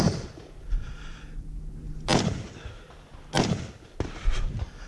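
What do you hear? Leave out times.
AR-15 rifle firing single aimed shots.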